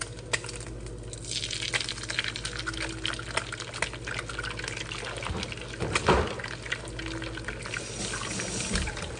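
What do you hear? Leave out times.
Eggs frying in a frying pan.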